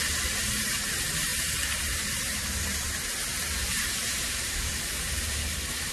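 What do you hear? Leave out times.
Marinated chicken drumsticks sizzling on a barbecue grill, a steady hiss.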